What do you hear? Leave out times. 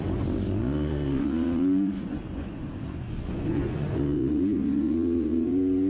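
MX2-class motocross bike engine revving hard, its pitch climbing and falling again and again as the throttle opens and shuts.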